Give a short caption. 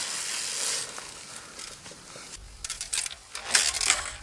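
Trials bicycle ridden and hopped across rocks: metallic clinks and rattles of the bike, with short noisy bursts of tyres hitting and scraping the stone.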